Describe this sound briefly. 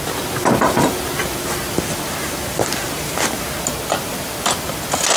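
Square steel tubing of a bandsaw mill rail frame clanking and knocking as pieces are handled and set in place: an irregular string of sharp metal knocks.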